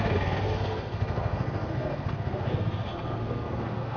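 Busy eatery background: a steady low engine-like hum with faint voices of other people talking.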